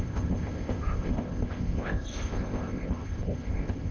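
Vintage railway passenger coach rolling along the track: a steady low rumble with the wheels clacking over rail joints.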